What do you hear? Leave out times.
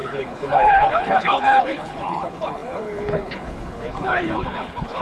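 Men's voices calling and shouting across a football pitch during play.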